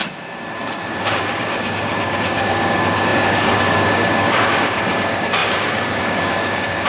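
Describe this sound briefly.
PROFAB Manual Stitch Pro stitch welding machine running: a steady low hum and a high, steady whine over a rattling mechanical noise, with sharp clicks now and then.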